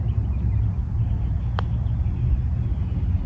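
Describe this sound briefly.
Small birds chirping in many short, quick high calls over a steady low rumble.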